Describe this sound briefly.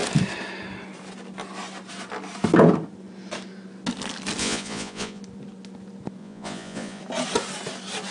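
Plastic bag crinkling and styrofoam packing rustling as they are handled and pulled off a PC case, in irregular bursts with a few sharp knocks.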